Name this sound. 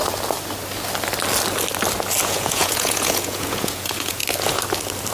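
dry leaves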